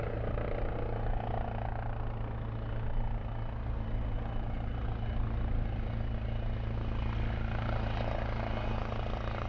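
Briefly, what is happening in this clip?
Airbus Helicopters EC135 P2 hovering low and air-taxiing close by: its twin turboshaft engines and its rotors, with a steady low rotor drone under turbine and Fenestron tail-rotor whine.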